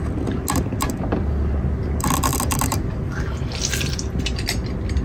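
Hand-held lime squeezer clicking and clacking as limes are pressed in it: a couple of single clicks about half a second in, a quick run of clicks about two seconds in, and a few more near the end.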